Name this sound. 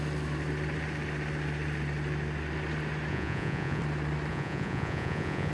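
engine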